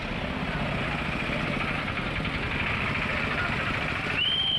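Street traffic: a small three-wheeler engine running close by amid general road noise. Near the end comes a shrill, steady high tone lasting about a second.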